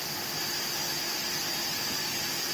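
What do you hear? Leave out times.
Large vertical bandsaw running steadily while its blade cuts through firewood logs: a loud, even machine noise with a high hiss that does not let up.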